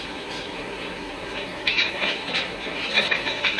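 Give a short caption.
Aquarium equipment running: a steady hum with a fine, irregular crackle of moving water and bubbles.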